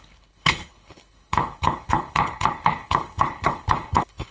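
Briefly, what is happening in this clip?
A kitchen knife drawn a few times along a honing steel.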